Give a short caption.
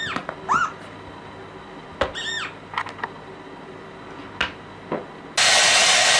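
A hand-held electric hair dryer runs with a steady rushing blow.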